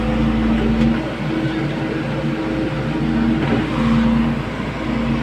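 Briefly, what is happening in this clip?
SANY SY140 excavator's diesel engine running.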